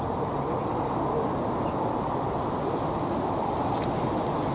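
Outdoor background noise: a steady low rumbling hiss, with a few faint, brief high chirps and ticks.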